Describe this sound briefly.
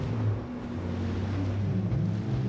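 Several jet ski engines racing at once, their overlapping pitches rising and falling as they rev up and ease off.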